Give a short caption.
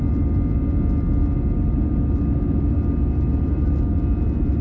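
Cabin noise of an Airbus A319 in its climb after takeoff: a steady low roar of the jet engines and airflow.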